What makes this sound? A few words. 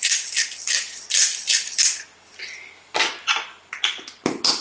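pepper grinder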